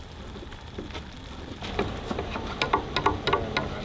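Water bubbling at the boil in a large metal cooking pot. From about two seconds in, a quick run of sharp clinks and knocks of kitchen utensils.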